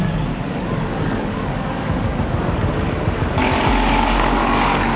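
Vehicle engines passing on a street, with rapid low engine pulsing through the first few seconds. About three and a half seconds in, a louder, hissier engine sound joins.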